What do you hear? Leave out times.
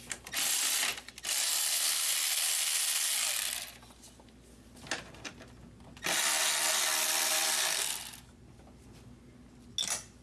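A power ratchet runs in four bursts.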